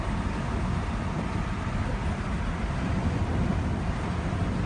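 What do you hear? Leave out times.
Steady road noise inside the cab of a Ford Ranger pickup cruising at highway speed, about 60 mph: the hum of its new Goodyear tires on the pavement blended with wind and engine into a dense low rumble.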